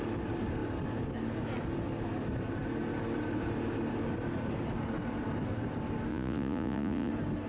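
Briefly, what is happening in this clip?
Motor launch's engine running steadily under way, a continuous drone with several steady tones, over a rough low rumble of wind and water on the microphone.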